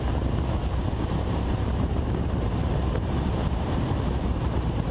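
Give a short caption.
Kawasaki ZZR 1400 sport motorcycle being ridden at speed: a steady rush of wind and engine noise.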